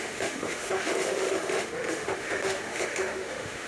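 Steel spoon stirring frying tomatoes and onions in a metal pan, clinking and scraping against the pan at irregular moments, over a soft sizzle.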